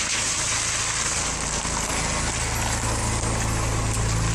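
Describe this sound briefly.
A car moving off on a wet road, its tyres hissing on the wet pavement over a low engine hum.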